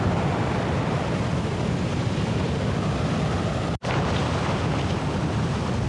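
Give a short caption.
Ocean surf breaking on the shore, a steady wash of waves.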